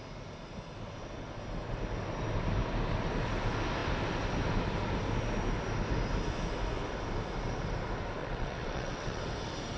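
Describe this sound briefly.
Airbus A380's four turbofan engines running steadily with a high whine.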